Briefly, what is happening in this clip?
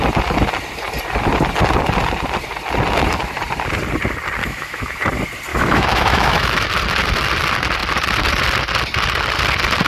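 Sabroom–Sealdah Kanchanjungha Express running, heard from an open door.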